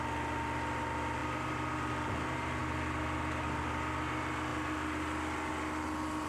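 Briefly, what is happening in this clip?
Gradall excavator's engine running steadily while the telescoping boom is worked.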